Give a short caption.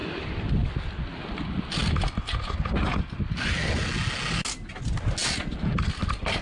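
Mountain bike rolling over rough concrete, with repeated knocks and rattles from the bike and a low rumble of wind on the microphone.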